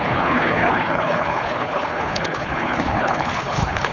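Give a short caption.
Bell LongRanger helicopter flying past, a steady drone of its turbine and two-bladed main rotor.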